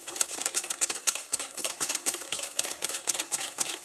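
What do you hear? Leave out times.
Wire whisk beating fast against a stainless steel bowl, a quick steady run of metallic clicks and scrapes, as soft butter is whisked into thickened egg yolks for hollandaise sauce.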